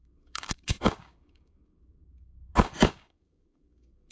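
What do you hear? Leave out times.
Slow, untimed pistol fire.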